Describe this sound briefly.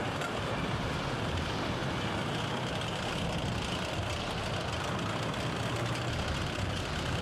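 Tracked armoured vehicle driving, its engine and tracks running steadily, heard from inside the cabin.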